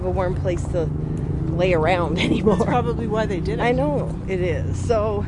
Fort Calgary, Ave SE, Calgary, AB, Canada - Public Art
This is my Village
Tomas Jonsson